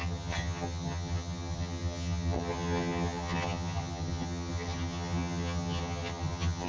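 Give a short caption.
Off-road vehicle's engine running with a low, uneven rumble on a rough trail.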